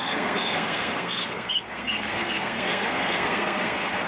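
Excavator at work demolishing corrugated iron shacks, a steady dense clatter and rumble of machinery and metal. Over it runs a string of short high squeaks, about three a second, which stop late on.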